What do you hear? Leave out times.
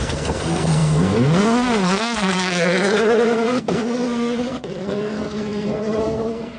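Hyundai i20 Coupe WRC rally car's turbocharged four-cylinder engine at full throttle through a gravel corner, passing close.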